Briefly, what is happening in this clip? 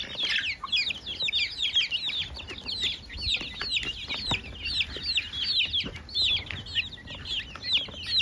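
A flock of young chicks peeping constantly, many short, high, downward-sliding cheeps overlapping throughout.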